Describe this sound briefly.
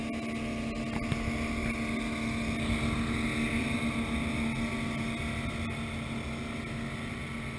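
Engine of a 21-foot Four Winns cuddy cabin boat running under way.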